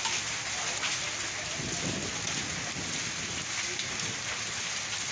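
Heavy rain pouring onto a wet road and open ground: a steady, dense hiss of falling water.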